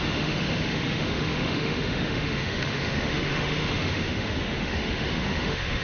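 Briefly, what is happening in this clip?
BMW S1000R's inline-four engine running at a steady cruise on the road, mixed with heavy wind noise on the bike-mounted camera's microphone.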